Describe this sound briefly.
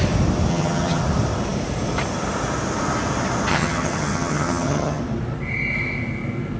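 Electric commuter train running on the nearby line.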